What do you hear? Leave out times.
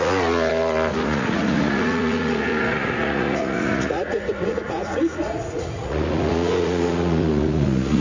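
1000 cc superstock racing motorcycles at full race pace. Each engine's note climbs in steps as it shifts up and drops away under braking and downshifts, over several passes.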